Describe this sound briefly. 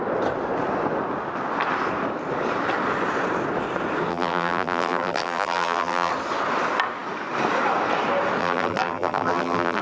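Ice hockey game sounds.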